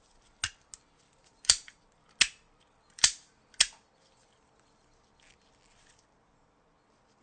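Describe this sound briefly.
Metal clicks from a rusty IMCO Streamline 6800 lighter as it is handled and taken apart.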